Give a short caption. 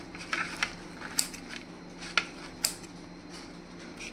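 Kitchen scissors snipping through a folded roti quesadilla.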